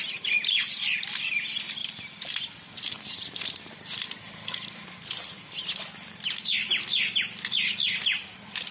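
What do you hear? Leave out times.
Small birds chirping in several bursts of rapid high notes, over frequent faint clicks and taps.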